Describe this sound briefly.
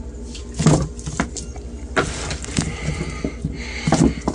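Scattered knocks and clatter as fermented fish and radish are scooped and packed into food containers.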